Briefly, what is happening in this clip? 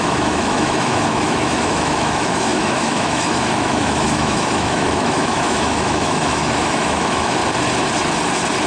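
Eurocopter EC135 rescue helicopter's twin turbine engines and rotors running on the ground: a steady, loud turbine and rotor noise.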